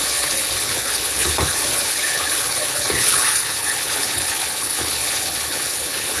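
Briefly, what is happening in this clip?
Thick tomato-pepper chicken sauce sizzling steadily in a non-stick frying pan as it cooks down, stirred with a wooden spatula.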